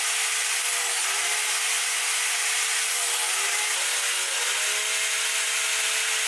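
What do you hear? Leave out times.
Portable table saw running steadily while its blade crosscuts pine on a crosscut sled.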